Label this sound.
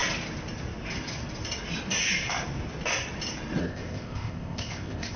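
metal clanking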